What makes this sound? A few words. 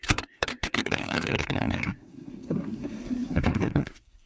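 handling noise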